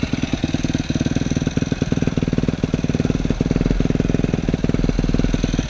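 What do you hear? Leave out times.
Yamaha YZ250F's 250cc four-stroke single-cylinder engine running steadily under way on a dirt trail.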